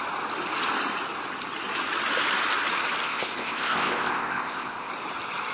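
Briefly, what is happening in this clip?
Coloured pencil shading on drawing paper.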